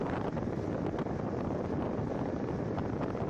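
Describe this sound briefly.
Loud, steady wind noise on the microphone of a speeding motorboat, over the rush of its churning wake.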